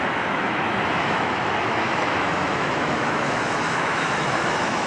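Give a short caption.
Steady distant roar of small Airbus twin-jet airliners' engines on landing approach.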